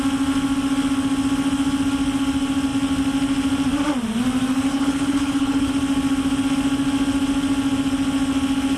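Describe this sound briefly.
MJX Bugs 5W quadcopter's brushless motors and propellers running with a steady, loud whine, heard close up from the camera the drone carries.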